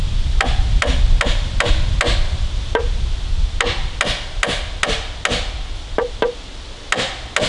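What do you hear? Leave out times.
Hammer driving nails into wooden floor framing.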